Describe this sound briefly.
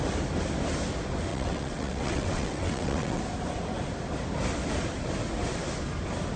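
New York City subway F train running past the platform: a steady loud noise of steel wheels on the rails.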